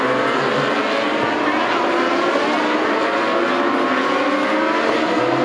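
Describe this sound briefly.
A pack of 600cc supersport racing motorcycles, several engines at high revs at once, their pitch rising and falling as they accelerate and shift through the corners.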